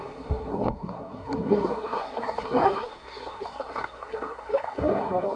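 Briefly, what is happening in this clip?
Muffled underwater gurgling, bubbling and splashing of pool water, heard through a waterproof camera housing as a German shorthaired pointer dives down to it. After a sharp click and a brief gap, irregular loud knocks and clacks follow as the dog's teeth grip and carry the camera housing.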